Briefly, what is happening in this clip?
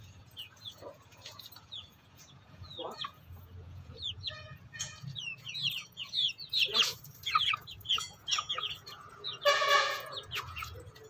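A flock of young chickens pecking rice off bare dirt: quick, sharp beak taps and soft clucks.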